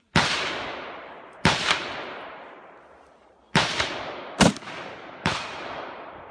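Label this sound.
gunfire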